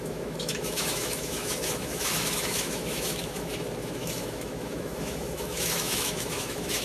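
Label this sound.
plastic bag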